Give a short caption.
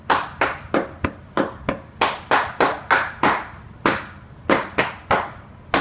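Hand claps performing a written rhythm line.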